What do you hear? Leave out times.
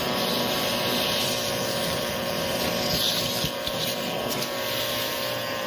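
Vacuum cleaner running steadily through an extra-long crevice tool, its motor whine constant, with grit, lint and small plastic beads crunching and rattling as they are sucked up.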